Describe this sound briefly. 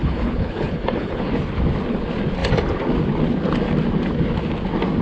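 Mountain bike riding down a rough trail: steady rolling noise from the tyres on the ground, scattered sharp knocks and clatters, and wind buffeting the microphone.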